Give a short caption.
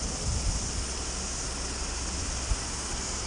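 A car driving slowly up the road towards the microphone, under wind buffeting the microphone in low gusts, with a steady high insect chirr behind.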